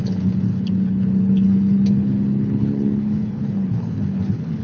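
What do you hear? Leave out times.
Engine hum and road noise of a moving vehicle heard from inside its cabin.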